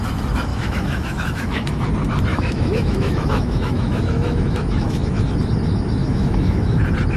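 A Labrador–Staffordshire bull terrier mix dog panting after running with a tennis ball, over a steady low rumble.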